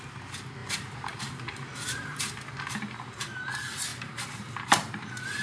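Chopped raw onions, green chillies and spice powders being squeezed and mixed by hand in a non-stick pan: a run of crisp crunching and rustling with a sharper click about four and a half seconds in. A short chirp repeats three times, about every second and a half, over a steady low hum.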